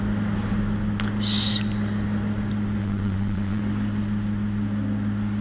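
A steady low hum with a faint hiss from the microphone and sound system, and a brief high squeak about one and a half seconds in.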